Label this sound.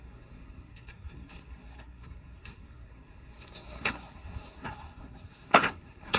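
charcoal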